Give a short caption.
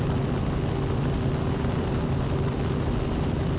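Robinson R44 helicopter in cruise flight, heard from inside the cabin: the steady drone of its piston engine and rotors, with a steady hum running through it.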